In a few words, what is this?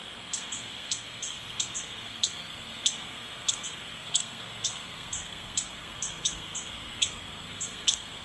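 cardinal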